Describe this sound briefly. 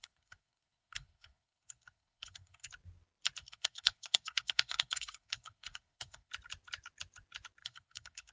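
Typing on a Redragon mechanical gaming keyboard.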